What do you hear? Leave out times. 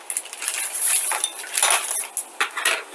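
A clear plastic bag crinkling and rustling as it is handled, mixed with light clicks of plastic kit parts on sprues being set down and picked up. The sound comes in irregular crackling spurts.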